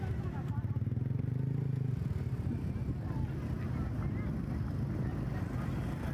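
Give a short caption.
Many motor scooters' small engines running together in a slow, crowded queue, a steady hum with the chatter of a crowd's voices over it.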